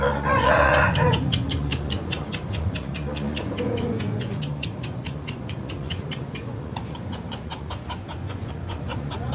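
Aseel chicken calling in a short, rough burst at the start, followed by a rapid, even high-pitched ticking, about five a second, over a low steady hum.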